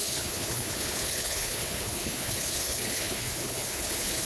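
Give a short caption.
Gravity-feed spray gun hissing steadily as it sprays paint, with the trigger released a few times.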